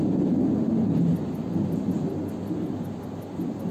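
A low rumbling noise that swells just after the start and slowly fades over the following few seconds.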